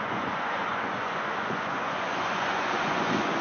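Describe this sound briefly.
Steady jet roar from an Airbus A340-313X's four CFM56 engines as the airliner decelerates during its landing rollout, mixed with wind on the microphone.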